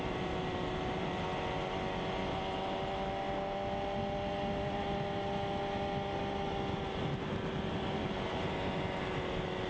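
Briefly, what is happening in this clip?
Sportbike's inline-four engine heard from on the bike.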